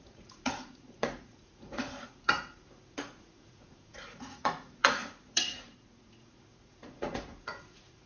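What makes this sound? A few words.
ladle and pan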